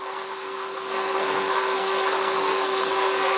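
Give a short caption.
Router spinning a 14-degree dovetail bit in a SHARK RS1000 Pro CNC router table, running steadily with a constant whine.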